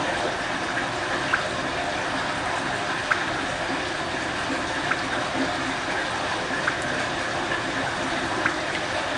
Mont-Saint-Guibert, Belgique - Sewer
A sewer sound during rain time. I was using the two microphones on the manhole. Night. Rain. Strange posture... in fact very strange posture I could say ! The cops went, had a look on me and... they didn't stop :-D
14 February 2016, 20:53